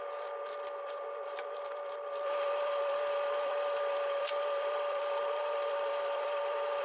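Plastic YJ MGC 5x5 speedcube being turned by hand, its layers giving a rapid run of light clicks with a couple of sharper snaps. A steady high hum runs underneath and gets a little louder about two seconds in.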